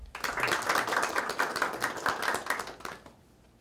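A small seated group applauding an attendee as he is introduced. The clapping starts a moment in, runs for about three seconds and stops well before the end.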